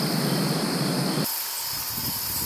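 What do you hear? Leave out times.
Insects singing a steady high-pitched drone across an outdoor field, the background shifting abruptly a few times as the footage cuts.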